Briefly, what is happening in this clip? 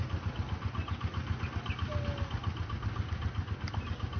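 A small engine running steadily at idle.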